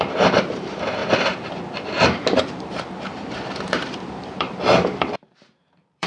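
Small hand carving tool cutting fine detail lines into a carved wooden rosette: a run of short, irregular scraping cuts with sharp ticks, which cuts off abruptly about five seconds in.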